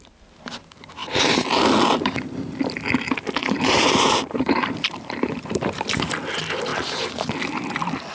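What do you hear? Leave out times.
Close-miked eating of Chapagetti jjajang cup noodles: about five loud, short slurps of the thick-sauced noodles, with wet chewing in between.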